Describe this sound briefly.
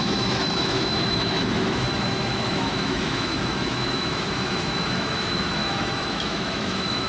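Running machinery of a twin-screw extrusion line for snack pellets.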